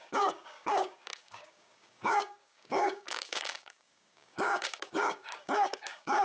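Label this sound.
dog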